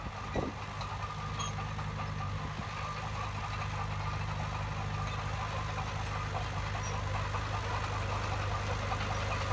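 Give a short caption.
Heavy diesel earthmoving machine engine running steadily, with a few metallic clanks.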